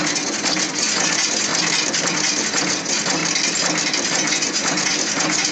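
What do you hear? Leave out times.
Four-die, four-blow cold heading machine running at production speed: a dense, steady metallic clatter from the heading strokes and transfer mechanism over a constant low hum.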